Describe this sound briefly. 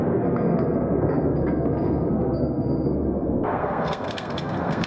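Steady noise of an indoor shooting range.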